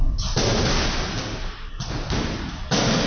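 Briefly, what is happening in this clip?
Boxing gloves landing punches and boxers' feet hitting the ring canvas: a run of sharp thuds, about eight, each ringing on briefly in the hall.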